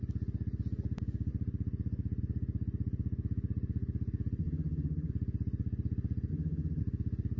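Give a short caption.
All-terrain vehicle (quad bike) engine running at a steady idle.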